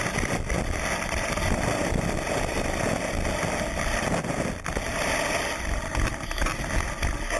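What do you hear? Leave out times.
Skis running over snow, heard through a camera fixed to the ski: a steady rough hiss and rumble with uneven surges as the ski chatters over the surface.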